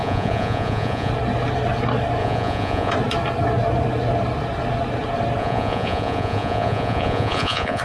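Scattered plastic clicks and knocks as parts are pushed and worked into place around a car radiator in the engine bay, with a quick cluster of clatter near the end, over a steady background hum.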